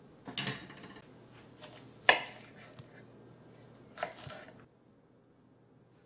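Kitchenware handled on a stone countertop: a few short clatters, with one sharp knock about two seconds in as the loudest.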